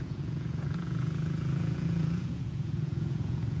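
A steady low rumble, unbroken and fairly loud, with a faint hiss above it for a second or so partway through.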